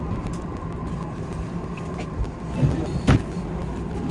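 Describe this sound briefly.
Steady rumble of an Odakyu 8000 series train heard from inside the driver's cab.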